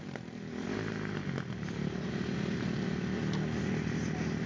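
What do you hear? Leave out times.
Small off-road engines (dirt bike and quad) running and revving.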